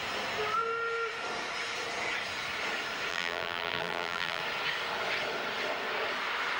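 Whistle of unrebuilt Bulleid Battle of Britain class 4-6-2 steam locomotive No. 34072 '257 Squadron': a short blast about half a second in, followed by a steady loud hiss of steam from the locomotive.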